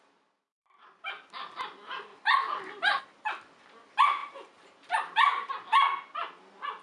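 Puppies play-barking: a rapid string of short, high yaps and barks that starts about a second in, after a moment of silence.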